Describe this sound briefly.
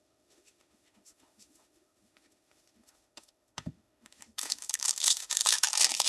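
Hockey card pack wrappers being torn open and crinkled by hand.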